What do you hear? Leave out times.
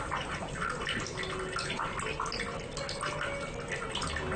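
Kitchen knife scraping the seeds and pulp out of a hollowed tomato.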